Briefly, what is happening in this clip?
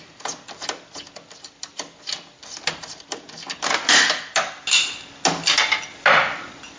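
Screwdriver backing out the screws that hold the fuser unit of a Brother laser printer: a run of small, quick clicks from the tool and screw.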